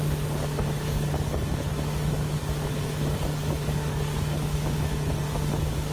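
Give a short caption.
Mercury outboard motor running steadily at speed while towing a banana boat, with wind on the microphone and the wake rushing past.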